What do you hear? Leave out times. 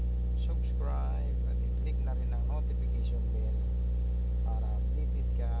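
A loud, steady low mechanical hum that does not change.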